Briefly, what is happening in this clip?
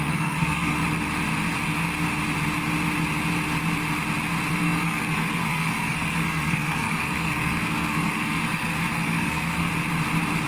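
Small biplane's piston engine and propeller running at takeoff power during the takeoff roll and climb, a steady, loud drone mixed with rushing wind on an exposed microphone.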